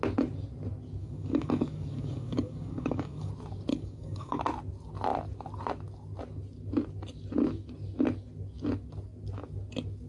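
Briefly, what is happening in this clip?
Close-up crunching and chewing of brittle pieces of baked clay pot being bitten off and eaten.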